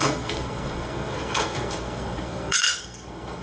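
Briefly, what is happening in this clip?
Irregular small metallic clicks and clinks of a screwdriver and screws being worked out of a steel computer case, with a few sharper metal knocks.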